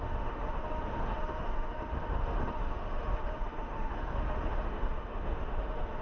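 Honda XRE 300 motorcycle running steadily at highway speed, its single-cylinder engine under a heavy, even rush of wind on the microphone.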